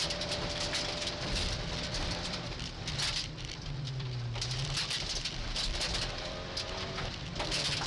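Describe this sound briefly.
Rally car at speed on a gravel stage, heard from inside the cabin: the engine is under hard load, its pitch dipping and climbing again a couple of times, over a constant hiss and patter of gravel thrown against the underbody and wheel arches.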